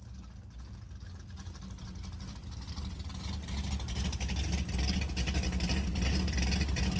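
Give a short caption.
Supercharged Ford Coyote 5.0 V8 in a drag car.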